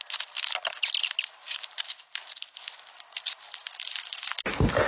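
Scissors cutting open a cardboard shipping box: a quick, irregular run of sharp snips and crackles as the blades go through the packing tape.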